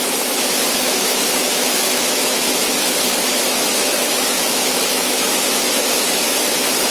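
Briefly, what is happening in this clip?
Rittal enclosure cooling unit running: a steady rush of fan air with a constant low hum, unchanging throughout.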